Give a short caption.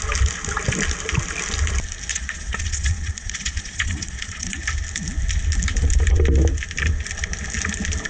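Underwater sound of sea water moving against a submerged camera.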